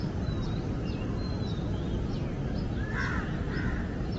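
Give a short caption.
Dawn bird chorus: many small birds chirping throughout.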